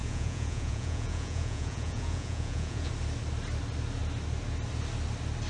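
A boat's engine running under way, a steady low throb pulsing evenly a few times a second, with a rush of wind and water over it.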